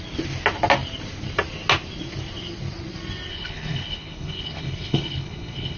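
A few sharp taps and knocks as a wooden ruler and tailor's chalk are handled on a wooden table, the loudest about one and a half seconds in. Faint pulsing chirps of crickets run underneath.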